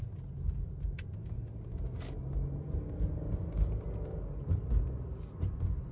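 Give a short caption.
Engine of a 2000 Pontiac Grand Prix GTP.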